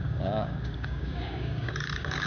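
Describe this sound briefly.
Small two-stroke air-cooled brush cutter engine idling steadily with the throttle released.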